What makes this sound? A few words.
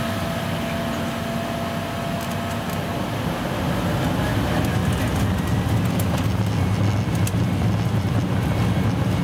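jet engine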